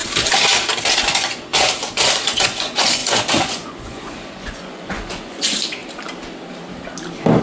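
Aluminium foil crinkling as it is pulled and pressed over a bowl: a run of crackling rustles for the first few seconds, softer ones after, then one sharp knock near the end.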